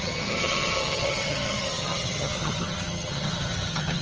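A small motor running steadily, a whir over an even hiss, starting suddenly.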